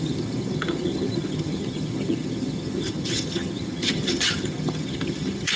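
Open-air background hum with a few faint, short bird chirps a little past halfway and a single sharp click near the end.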